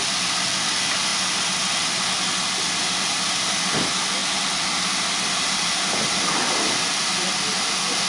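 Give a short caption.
Steady hiss of steam escaping from the standing steam train hauled by GWR Modified Hall 4-6-0 No. 7903 Foremarke Hall.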